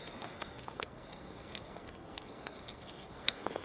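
Small clicks and light metallic clinks from handling a hand coffee grinder's parts, with one sharper click about three and a half seconds in.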